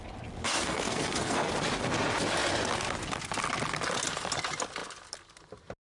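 Car crash: a sudden loud impact about a second in, followed by several seconds of crunching, scraping and rattling debris that fades away before the sound cuts off.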